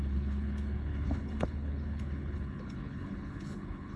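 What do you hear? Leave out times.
Car engine and road rumble heard from inside the cabin as the car pulls away.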